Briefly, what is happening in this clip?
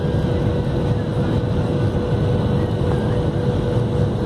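Steady cabin noise of a Boeing 737-800 on approach: the rush of airflow and the hum of its CFM56 turbofan engines heard through the fuselage, with a faint steady whine running through it.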